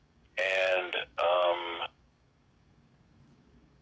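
Speech only: a voice speaks briefly, thin like a telephone line, then a pause of near silence.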